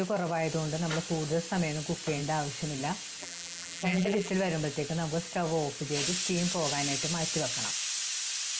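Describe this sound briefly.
Stovetop pressure cooker hissing as steam is let out to release its pressure before opening.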